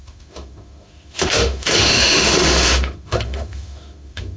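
Makita 18-volt cordless driver undoing a bolt on the end casing of an air compressor's electric motor: a short burst about one and a half seconds in, then about a second of steady running, followed by a few light clicks.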